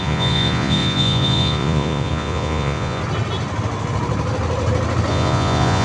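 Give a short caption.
Steady running noise and road rumble of a moving three-wheeled rickshaw amid traffic, heard from inside the rickshaw.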